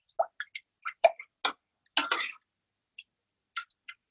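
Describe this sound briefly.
Utensil stirring rice, water and coconut milk in a pot: irregular short clinks and scrapes against the pot.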